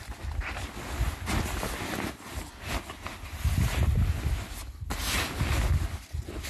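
Blue nylon pop-up tent being folded by hand: the fabric rustles and crumples in irregular bursts as its hoop frame is twisted down into coils, over a low rumble of wind on the microphone.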